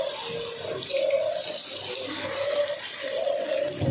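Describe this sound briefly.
Semolina pakoras deep-frying in hot oil in a steel wok.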